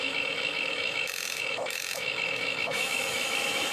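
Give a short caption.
Radio-controlled toy excavator's small electric motors and gearboxes whining as the boom, arm and bucket move, starting and stopping in spells.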